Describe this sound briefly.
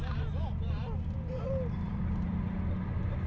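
Cabin noise of a BMW 530d at speed: its three-litre straight-six turbodiesel running steadily, with heavy road and wind noise, and people's voices and laughter on and off over it.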